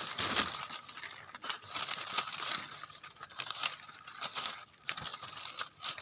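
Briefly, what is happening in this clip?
Dry leaves and twigs crackling and rustling as hands sort through leaf litter, in spells with short lulls.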